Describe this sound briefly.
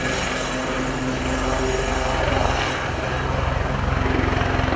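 Westland Lynx twin-turboshaft helicopter coming in low and hovering: a steady turbine whine over the beat of the rotor blades.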